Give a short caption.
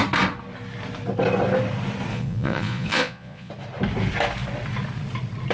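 Knocks and clatter of objects being handled and set down.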